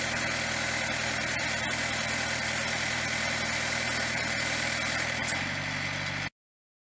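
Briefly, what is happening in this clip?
Diesel engine of a Protech tracked post driver (a 48 hp Yanmar) running steadily.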